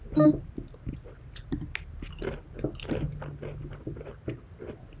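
A person eating close to the microphone: irregular short chewing sounds, with one louder short mouth sound about half a second in.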